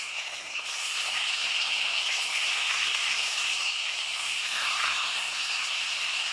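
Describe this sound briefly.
Paneer cubes frying in hot oil in a kadai: a loud, steady sizzle and crackle that starts suddenly as the first cube goes into the oil.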